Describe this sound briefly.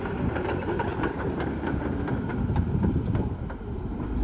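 Caterpillar D6R XL bulldozer's diesel engine working under load.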